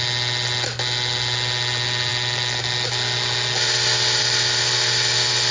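Electric drill spinning a welded steel-rod fork that winds a ratchet strap into a roll, a steady motor whine. The drill speeds up about three and a half seconds in and again near the end, each time running higher and louder.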